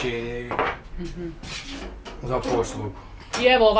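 Low talking voices, with a long-handled oven peel scraping and knocking at the mouth of a wood-fired bread oven as baked flatbreads are pulled out.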